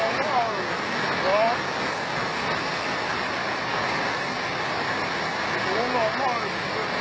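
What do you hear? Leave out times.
Steady rush of fast floodwater pouring over and under a railway track bed.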